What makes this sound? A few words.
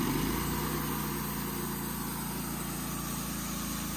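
sawmill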